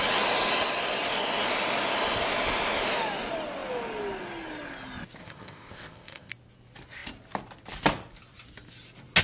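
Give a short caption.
Electric blower running steadily with a thin motor whine, its air blast aimed at a pleated HVAC air filter to blow the dust out.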